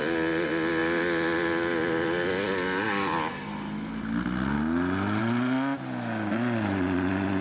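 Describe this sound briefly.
Sandrail dune buggy's VW engine revving up and down over and over as it accelerates and lets off, its pitch rising and falling.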